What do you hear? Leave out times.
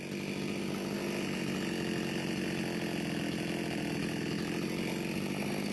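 Blue Max Super Steel 45cc two-stroke chainsaw running just after a start on locked fast-idle throttle, with its chain off the bar.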